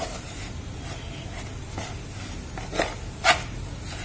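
Wooden spatula stirring and scraping a dry, crumbly mixture of ground almonds, cashews and dates in a pan: a few soft scrapes and knocks, the loudest two a little after two and a half seconds in.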